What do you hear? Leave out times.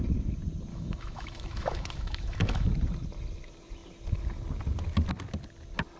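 Low rumbling noise with a scatter of sharp knocks and clicks.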